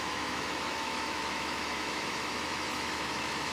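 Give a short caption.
County Connection transit bus 914 pulling away from a stop.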